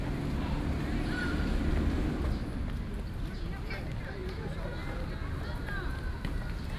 板橋石雕公園, 板橋區, New Taipei City - in the Park
Children Playground, Footsteps